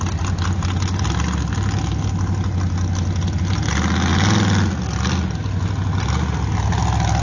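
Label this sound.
buggy engine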